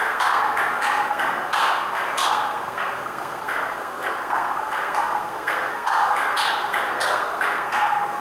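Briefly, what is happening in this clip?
Table tennis ball being hit back and forth, sharp clicks of the ball off the paddles and the table in quick runs with short pauses between rallies. Many of the clicks carry a brief ring.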